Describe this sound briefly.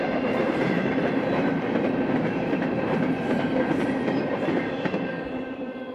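Double-stack intermodal container cars of a BNSF freight train rolling past over the rails with steady wheel clatter.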